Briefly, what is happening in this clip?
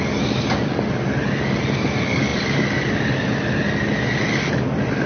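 Small electric remote-control car's motor whining, its pitch rising and falling as the throttle is worked, cutting out briefly a few times. A few sharp knocks along the way.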